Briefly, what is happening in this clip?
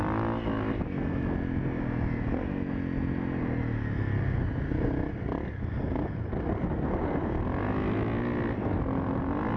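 Honda CRF250L's single-cylinder four-stroke engine under way on a dirt track, its note rising and falling with the throttle.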